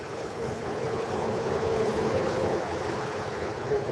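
Thunderstorm noise outdoors: a steady rush of wind and rain that swells about a second in, peaks, eases off, and has a brief bump near the end.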